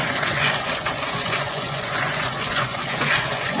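Pot of quinoa dressing simmering on the stove, a faint steady sound of liquid cooking off.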